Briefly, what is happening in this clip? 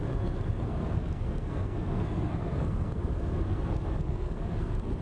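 Steady road noise of a car cruising on a highway, heard from inside the cabin: an even low rumble of tyres and engine that holds level throughout.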